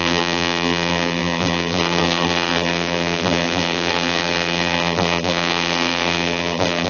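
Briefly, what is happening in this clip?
TGV Duplex double-deck high-speed train rolling past, its wheels clicking over the rail joints through a continuous running rumble.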